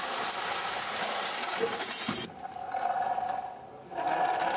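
Compressed air hissing from a student-built compressed-air motor on a small test car: one long loud blast for about two and a half seconds, then two shorter runs of about a second each with a steady whine as the air motor spins.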